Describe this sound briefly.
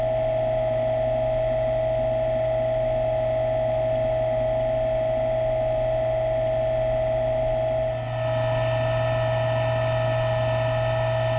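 Underwater scooter (diver propulsion vehicle) motor running steadily underwater: a loud, even whine with one strong steady tone over a low hum.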